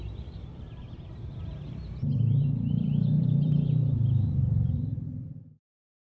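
Outdoor ambience of small birds chirping over a steady low rumble. The rumble gets louder at a cut about two seconds in, and everything then fades out to silence shortly before the end.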